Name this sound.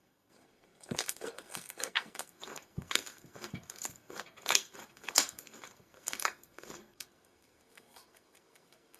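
slime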